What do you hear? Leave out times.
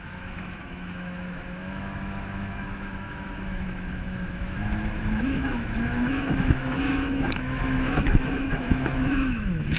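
Kawasaki jet ski engine running under way.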